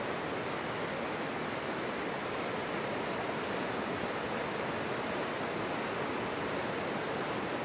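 River rapids, whitewater rushing loudly and steadily over rock.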